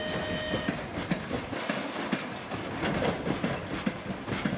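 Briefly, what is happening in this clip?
Wheels of a long train of loaded oil-shale dump wagons clattering steadily over the rail joints as the wagons roll past.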